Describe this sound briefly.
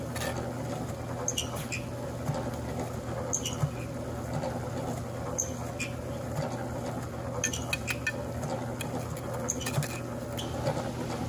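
Trowel scraping and tapping wet mortar onto fieldstones, with short scattered clinks and scrapes as the stones are set in place.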